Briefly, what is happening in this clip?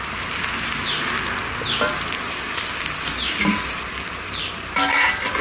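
Moringa leaves sizzling in hot oil in an aluminium pot and being stirred with a wooden spatula.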